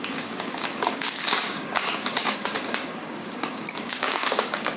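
Clear plastic blister packaging on a toy gun set crinkling and crackling as fingers press and pick at it, in a quick irregular run of small clicks.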